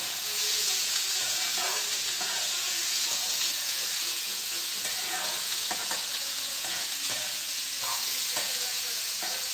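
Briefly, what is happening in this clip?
Chopped green beans sizzling in hot oil in a kadai while a metal spoon stirs them, with frequent light scrapes and knocks of the spoon against the pan. The beans are being stir-fried for a poriyal.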